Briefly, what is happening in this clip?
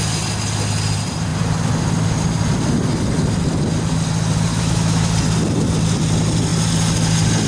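Pontiac GTO's V8 idling steadily.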